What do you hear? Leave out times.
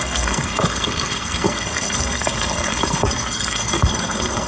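A pot of goat and vegetable stew simmering, bubbling with scattered soft pops.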